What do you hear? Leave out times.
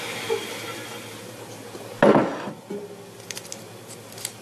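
A container of folded paper number slips being handled.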